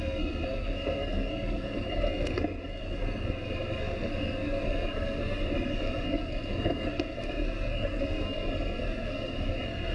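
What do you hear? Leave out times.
Quad ATV engine running at a steady cruising pace while riding, a constant low rumble with a steady engine drone and no big revs.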